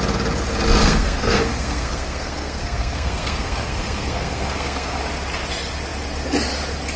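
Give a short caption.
Mercedes ML 350 CDI's V6 diesel engine idling steadily.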